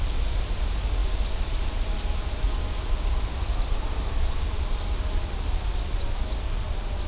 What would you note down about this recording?
(binaural recording) recorded at the river bank of Warta river. calm, quiet summer day. hum of the trees. birds circling over the water. chainsaw works on the other side of the river. ambulance horn pulsing through the whole recording. (roland r-07 + luhd PM-01bins)